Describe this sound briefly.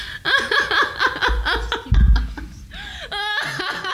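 A person laughing on and off, in long bouts broken by short pauses.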